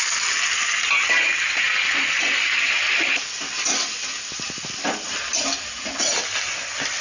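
Sliced onions sizzling in hot oil in a metal kadai, with a ladle scraping and clinking against the pan as they are stirred. The sizzle turns quieter about three seconds in.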